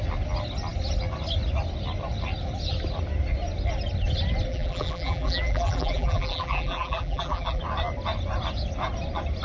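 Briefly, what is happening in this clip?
A flock of flamingos calling: many overlapping goose-like honks and low grunting chatter, with a steady low rumble beneath.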